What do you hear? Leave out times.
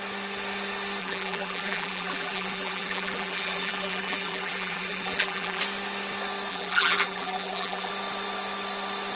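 Table saw and its overhead dust collection running, a steady hum with a rush of air. Several short bursts of sawing and scraping noise come as hardwood stock is handled and fed through the blade.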